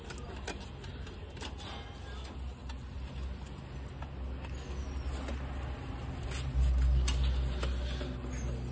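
New Holland TX Plus tractor's diesel engine running steadily, a low hum that grows louder about six seconds in, with scattered light clicks of hand work on the engine.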